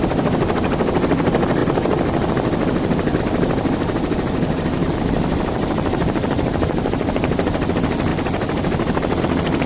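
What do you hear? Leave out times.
Helicopter in steady flight, its rotor making a fast, even flutter over the engine noise.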